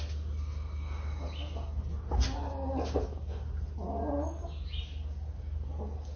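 Dark Brahma chickens giving a few short, low clucks, a couple of seconds in and again about four seconds in, over a steady low hum.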